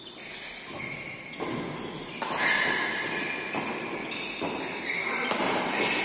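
Badminton rally: several sharp racket hits on the shuttlecock, spaced about half a second to a second apart, with players' footfalls on the court, echoing in a large hall.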